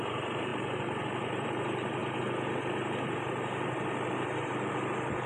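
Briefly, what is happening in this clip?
Diesel engine of a Mitsubishi Canter dump truck running steadily as the truck is driven slowly along the road.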